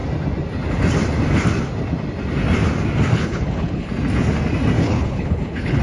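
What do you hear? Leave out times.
Autorack cars of a freight train rolling past at close range: a steady rumble of steel wheels on rail.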